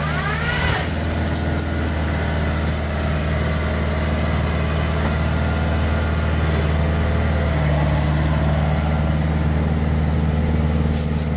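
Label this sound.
tractor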